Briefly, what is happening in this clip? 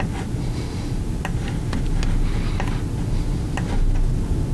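Clicks of a computer mouse and keyboard, a dozen or so short clicks at irregular intervals, over a low steady hum.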